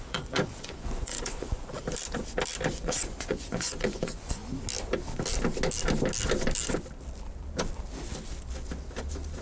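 Ratchet wrench with a 13 mm socket clicking in quick back-and-forth strokes, about two a second, as it undoes the bolt of a car battery's earth cable; the clicking stops about six and a half seconds in.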